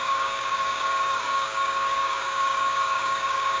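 Steady whine from running lab equipment: a constant high tone with a few fainter steady tones under it and a hiss on top, unchanging throughout.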